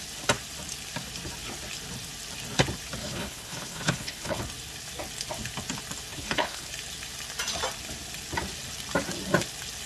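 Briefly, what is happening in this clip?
Tofu chunks frying slowly in a nonstick pan: a steady sizzle as the tofu gives off its water.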